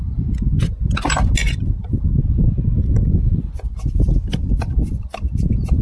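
Small metal carburettor parts and hand tools clicking and clinking against each other and the bench as they are handled, with a brief flurry of clinks about a second in, over a steady low rumble.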